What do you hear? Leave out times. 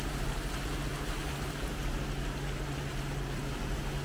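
Motorboat engine running at a steady speed, a low drone with a rushing hiss above it.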